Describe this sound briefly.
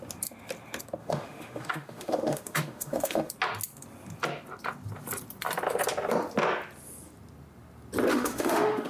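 Steel saw chain clinking and rattling as it is worked off the guide bar of a Husqvarna T535i XP battery chainsaw.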